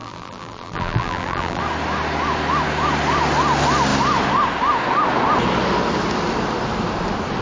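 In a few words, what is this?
siren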